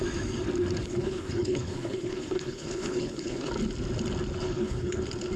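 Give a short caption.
Muffled underwater ambience picked up through a dive camera's housing: a steady low hum and rumble with faint, scattered clicks.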